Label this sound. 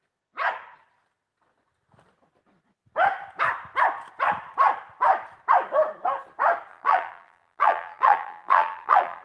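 dog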